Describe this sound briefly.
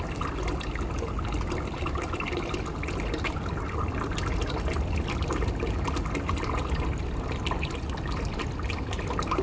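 Stream of water pouring into submerged poppy seeds, a steady trickling and bubbling with many small crackles as the flow churns the seeds.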